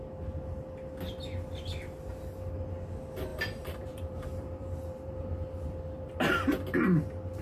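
A person coughing, three quick coughs near the end, over a steady hum and low rumble.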